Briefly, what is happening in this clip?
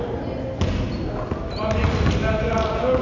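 Basketball players' voices, untranscribed, carrying through an echoing gymnasium, with a basketball bouncing on the hardwood floor and a few sharp thuds and sneaker noises in between.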